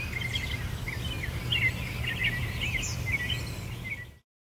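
Small birds chirping repeatedly over a steady low rumble of outdoor noise, which cuts off abruptly a little over four seconds in.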